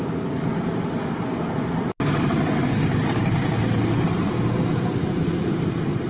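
Steady outdoor background rumble of distant road traffic. The sound drops out completely for an instant about two seconds in.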